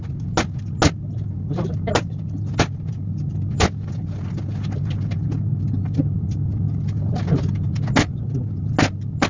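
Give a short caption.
Pneumatic staple gun firing staples through chicken wire into a wooden frame: sharp single shots in quick irregular runs.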